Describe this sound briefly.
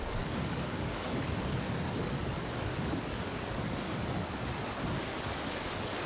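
Rushing whitewater of river rapids churning around a drift boat, with wind buffeting the microphone.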